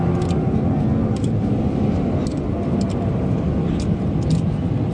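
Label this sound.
socket wrench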